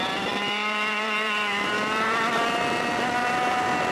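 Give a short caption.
100cc two-stroke racing kart engine heard from on board at racing speed.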